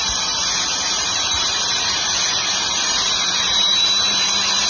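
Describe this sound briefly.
Small brushed DC motor running at low speed off a bench power supply at about 6.4 V and 0.7 A.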